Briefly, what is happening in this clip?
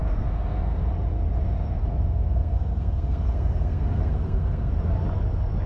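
Street traffic: a steady low rumble, with a coach bus driving past.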